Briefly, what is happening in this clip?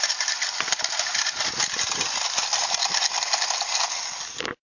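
Coin-eating dog bank toy working: a click as the coin is set on its plate.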